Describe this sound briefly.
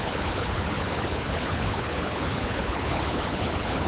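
Steady rush of water pumped in a thin sheet up the padded ramp of an indoor sheet-wave surf simulator, with a low rumble beneath it.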